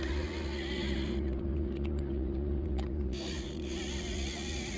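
Fishing boat's engine running steadily with a constant hum and low rumble, with two spells of bright hiss over it, one at the start and one from about three seconds in.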